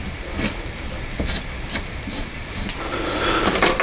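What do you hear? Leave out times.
Fitting and tightening a large steel bolt with a brass washer: a few metal clinks and knocks as it goes in.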